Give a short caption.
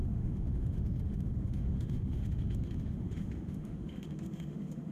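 Steady wind noise on the camera microphone, with scattered small clicks and rattles as a clear plastic lure box and a lure are handled.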